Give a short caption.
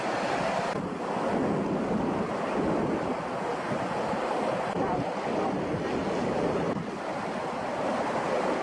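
Sea waves washing and breaking against granite shore boulders, a continuous rush of surf with wind buffeting the microphone.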